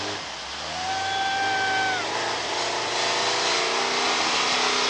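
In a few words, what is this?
race car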